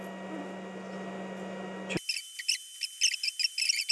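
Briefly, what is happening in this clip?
A steady electrical room hum with a few faint snips of scissors cutting cloth.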